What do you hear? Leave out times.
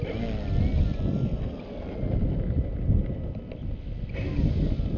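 Wind buffeting the microphone as a low, uneven rumble.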